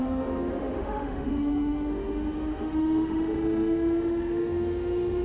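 Mitsubishi IGBT-VVVF inverter and traction motors of an E233-1000 series train whining as it pulls away from a station, two tones rising slowly in pitch over a steady low rumble of wheels on rail, heard from inside the motor car.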